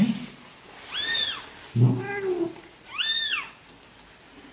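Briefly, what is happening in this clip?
Newborn Persian kitten mewing.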